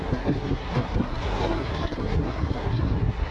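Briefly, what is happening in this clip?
Wind buffeting the microphone in gusts, over the sea washing against the breakwater rocks.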